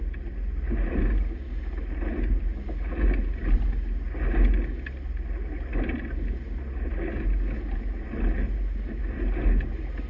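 Race committee motorboat under way: a steady low engine drone under rushing, splashing water from the hull and wake, with wind buffeting the microphone. The water noise swells and eases about once a second as the boat works through the chop.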